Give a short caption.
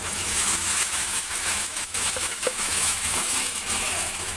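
Hot oil sizzling in a frying pan.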